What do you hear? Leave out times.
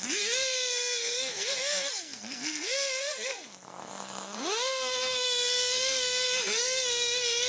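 Two-stroke chainsaw at full throttle felling a standing tree, cutting into the base of the trunk.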